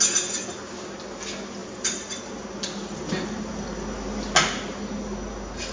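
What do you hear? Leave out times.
Metal spoon and fork clinking against dishes during a meal: a scatter of sharp, irregular clinks.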